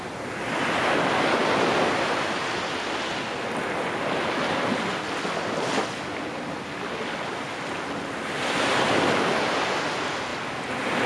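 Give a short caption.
Small sea waves breaking and washing up a sandy beach.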